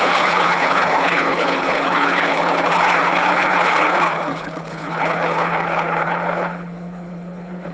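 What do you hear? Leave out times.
Falcon 9 rocket's nine Merlin first-stage engines firing during ascent, a steady, loud, noisy roar.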